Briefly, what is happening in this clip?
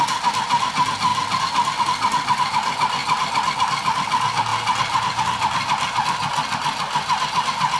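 Handheld mini sewing machine running steadily, its small motor whirring with the rapid clatter of the needle as it stitches Velcro onto bug netting.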